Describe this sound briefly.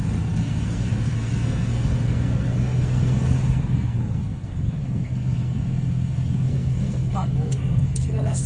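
Car engine and road noise heard from inside the cabin while driving, a steady low hum.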